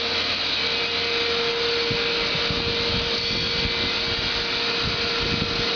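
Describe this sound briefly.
Milk-processing plant machinery running: a steady, loud mechanical hiss with a steady hum-tone.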